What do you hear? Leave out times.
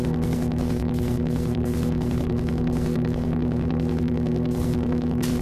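Experimental drone from an electric guitar run through effects pedals.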